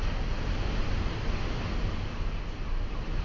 Carillon, Dunkerque, France - Carillon of the Beffroi, Dunkerque, 3 p.m.
Carillon of the Beffroi in Dunkirk, recorded high up in the bell chamber during a force 8 gale. Zoom H4n.
23 December 2013